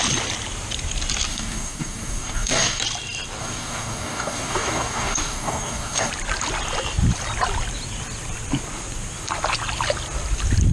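Bowfishing bow shot: a sharp snap about two and a half seconds in, with lesser clicks around it. Low sloshing of wading through shallow floodwater runs beneath, and a low rumble of wind on the microphone rises near the end.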